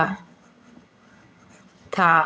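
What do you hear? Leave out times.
A pen writing a short word by hand on a textbook's paper page, a faint scratching on the paper between a few drawn-out spoken syllables.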